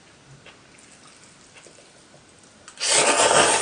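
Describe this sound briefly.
Eating noodles from a glass bowl with a metal fork and spoon: soft chewing and small scrapes and taps of the utensil on the glass.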